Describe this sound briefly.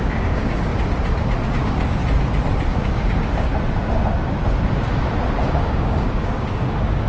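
City intersection traffic with an electric tram passing.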